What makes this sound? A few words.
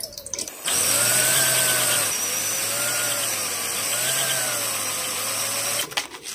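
cordless drill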